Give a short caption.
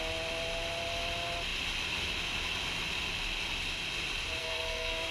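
Heavy wind rush on a rider's helmet camera with a sportbike's engine note.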